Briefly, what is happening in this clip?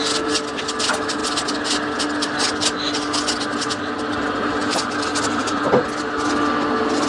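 Vertical slow juicer running steadily, its motor hum overlaid with a rapid crackling as broccoli and leafy greens are crushed in the auger.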